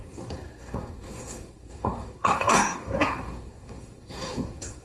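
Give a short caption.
Metal spoons clinking and scraping.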